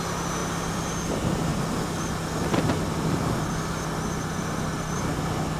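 Triumph Street Twin 900's parallel-twin engine running at steady cruising revs, with a constant engine tone under steady wind noise.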